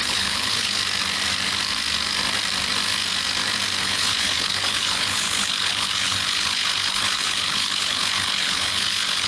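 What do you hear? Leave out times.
Small model steam engines of toy steam-powered vehicles running, with a steady rasping hiss of escaping steam that continues without a break.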